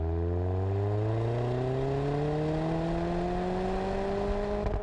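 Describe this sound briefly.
Alfa Romeo Giulietta QV's turbocharged four-cylinder, breathing through a Supersprint exhaust with the silencer deleted, accelerating through the gears. The engine note rises steadily and drops sharply at each of three upshifts.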